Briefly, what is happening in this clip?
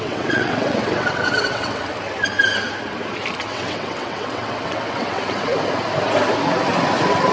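Steady rushing outdoor background noise.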